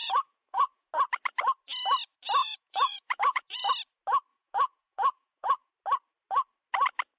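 Bird-lure recording combining white-breasted waterhen and moorhen calls. Short calls repeat rapidly, about two to three a second, and in the first half longer harsh notes with several overtones are mixed in.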